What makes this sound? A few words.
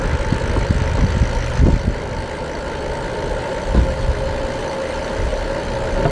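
vehicle ride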